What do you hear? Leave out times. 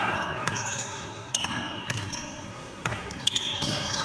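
Indoor basketball game: players' voices calling out over a basketball bouncing on the hardwood court, with sharp knocks scattered through, echoing in a large sports hall.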